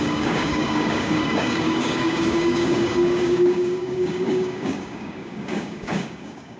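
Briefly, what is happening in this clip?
TGV Euroduplex double-deck high-speed train running past along the platform, its wheels clicking over rail joints.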